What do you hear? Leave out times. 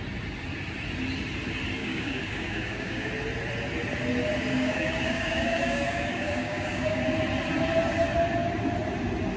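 Sydney Trains Oscar (H set) electric train departing.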